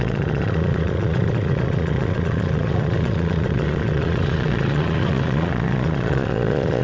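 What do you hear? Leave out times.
Motorcycle engine running while riding, with a steady low hum for most of the stretch.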